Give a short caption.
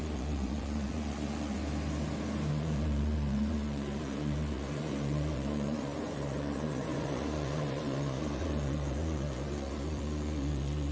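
Electric passenger train rolling past at a steady pace: a continuous low rumble of coach wheels on the rails with a steady low hum, easing slightly in the last part.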